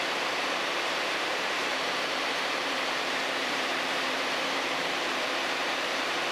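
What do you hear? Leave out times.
High-wing microlight aircraft in steady cruise: its engine and propeller drone evenly under a heavy rush of airflow noise.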